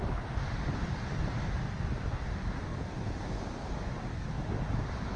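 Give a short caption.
Wind rushing over the microphone of a camera on a paraglider in flight: a steady low rumble, with gusts swelling now and then.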